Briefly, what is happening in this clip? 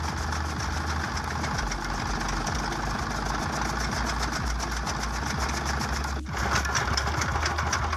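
An 8 hp single-cylinder Peter diesel engine runs steadily with an even firing beat, belt-driving a chaff cutter that chops green maize stalks.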